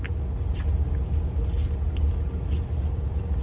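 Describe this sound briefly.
A blue-tongued skink eating a cracked raw quail egg from a dish: scattered small clicks and crunches of its jaws on shell and yolk, over a steady low hum.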